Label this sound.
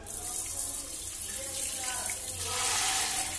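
bidet sprayer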